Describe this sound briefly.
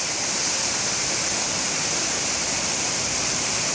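Ocean surf washing onto the beach: a steady, continuous rushing hiss with no separate breaks standing out.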